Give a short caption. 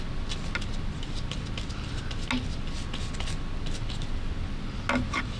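A steady low background rumble, with a few light ticks and taps from the glue brush and tissue paper on the paper.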